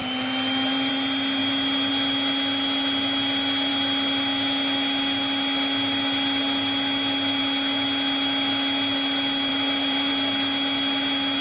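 Electric hand planer's brushed motor, run from a homemade inverter, switched on. It spins up with a rising whine, holds a steady high-speed whine, then winds down with falling pitch near the end as it is switched off.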